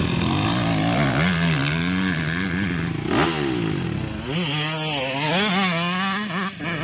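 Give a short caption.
Motocross dirt bikes revving hard on the track. Their engine pitch repeatedly climbs and drops with throttle and gear changes, and more than one bike is heard at once.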